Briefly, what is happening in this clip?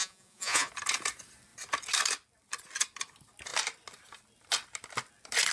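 Plastic toy car and playset pieces being handled, a run of irregular sharp clicks and clatters with short busier stretches.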